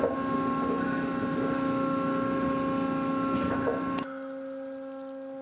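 Heavy anchor chain of a Wasp-class amphibious assault ship running over the windlass chain wheel: a loud, steady rumble with a humming tone over it. About four seconds in the rumble cuts off suddenly, leaving only the hum.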